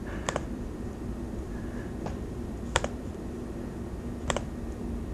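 A handful of faint, widely spaced clicks of a computer mouse button, over a faint steady hum.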